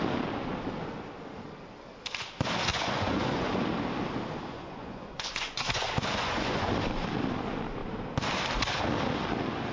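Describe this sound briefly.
Aerial firework shells bursting in a professional display.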